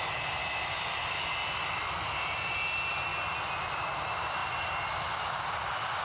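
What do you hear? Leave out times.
BAC Lightning F.6's Rolls-Royce Avon turbojets running steadily on a ground run.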